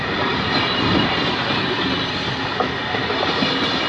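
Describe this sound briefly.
Passenger coaches of a departing train rolling past close by: steady wheel-on-rail rumble with clacking over the rail joints and a few sharp clicks.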